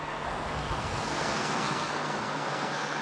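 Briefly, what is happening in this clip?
A vehicle passing on the road.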